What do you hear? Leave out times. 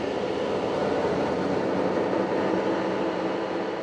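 A loud, droning rumble with several steady held tones underneath, played as the dance's sound score.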